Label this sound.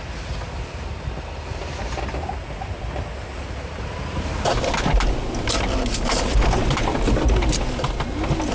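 SUV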